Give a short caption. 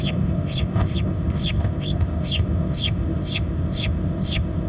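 Silkie chick peeping from inside its pipped egg as it hatches.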